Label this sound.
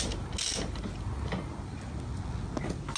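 ratchet wrench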